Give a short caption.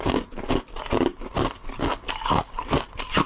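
Thin shards of balloon ice being bitten and chewed.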